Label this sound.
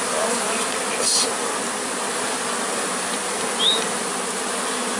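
honey bees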